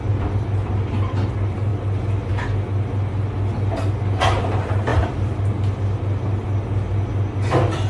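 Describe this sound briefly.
A steady low hum of commercial kitchen machinery runs throughout. Over it, metal pans, dishes and plastic dish racks clatter in scattered spells at a dishwashing station.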